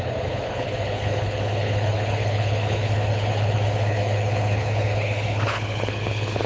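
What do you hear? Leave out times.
New TH3D 40mm dual-bearing hotend fan on a 3D printer running steadily, a whir of moving air over a low hum.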